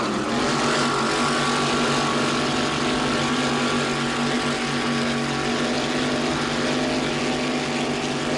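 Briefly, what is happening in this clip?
Loud, steady engine drone with several held tones over a dense mechanical roar.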